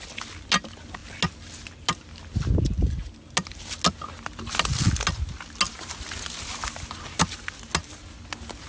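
A machete chopping into a wooden branch: about a dozen sharp blade strikes, irregularly spaced, roughly one a second.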